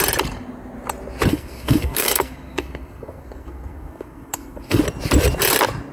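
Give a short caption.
Irregular clicks, scrapes and rattles from hands working on a Lider 4114 chainsaw's plastic housing and recoil starter.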